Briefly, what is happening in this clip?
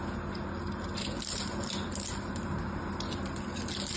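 A small blade carving a bar of soap.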